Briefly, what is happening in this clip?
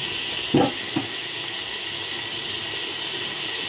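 Chopped onions, tomatoes and spices sizzling steadily in hot oil in a pot.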